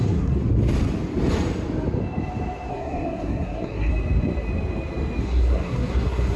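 Hong Kong double-decker tram running along its street track, heard from on board: a steady rumble with two knocks about a second in, then a thin wheel squeal that sets in about two seconds in and slowly fades.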